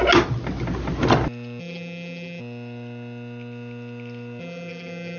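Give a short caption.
Scattered clicks and knocks of handling cup and machine.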